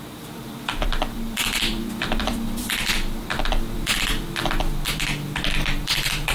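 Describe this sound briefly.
Typing on a Zoom65 mechanical keyboard with stock FLCMMK Ice Mint linear switches in a foam-packed polycarbonate-plate build with GMK keycaps: runs of fast keystrokes with a deadened, "marbly" clack, broken by short pauses.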